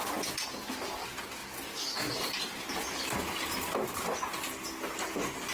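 Songbirds chirping in short, sharp calls, scattered about one or two a second.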